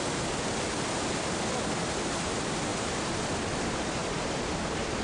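Mountain waterfall rushing, a steady even noise of falling water with no break.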